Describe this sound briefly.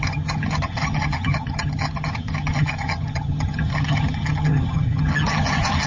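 Wind buffeting the microphone over the rush of water along the hull of a small sailboat under way, a steady rumble and hiss with no clear events.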